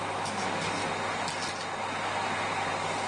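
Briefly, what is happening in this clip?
Miele Complete C3 canister vacuum cleaner running steadily at full suction, its bare hose handle sucking up biscuit crumbs from carpet, with frequent sharp clicks and rattles of crumbs flying up the hose.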